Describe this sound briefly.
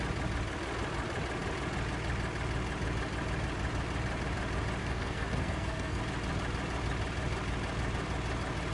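Mercedes-Benz 1922 tipper truck's diesel engine idling steadily while it drives the hydraulics that lower the tipping bed.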